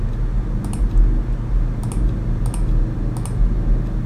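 About five faint, sharp computer mouse clicks, roughly one a second, over a low steady hum: the Divide button being clicked again and again, each click subdividing the 3D mesh one more level.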